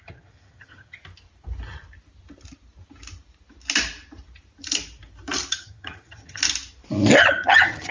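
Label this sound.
dog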